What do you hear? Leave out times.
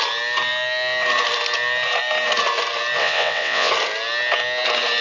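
Small 12 V DC motor of a homemade weeding tool buzzing steadily.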